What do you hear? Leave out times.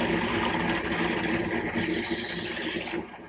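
Electric makeup brush cleaner spinning a brush in a bowl of soapy water.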